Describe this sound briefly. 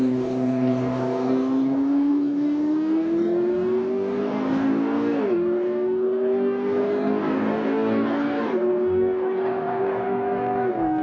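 McLaren P1's twin-turbo V8 accelerating hard through the gears. The revs climb and drop sharply at several upshifts.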